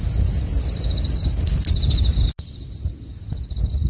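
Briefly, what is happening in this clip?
Crickets and other insects chirring in a steady, high, pulsing chorus over a low rumbling noise.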